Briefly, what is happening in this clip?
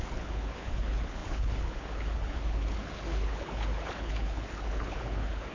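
Strong gusty wind rumbling on the microphone, with water lapping and washing against the loch shore.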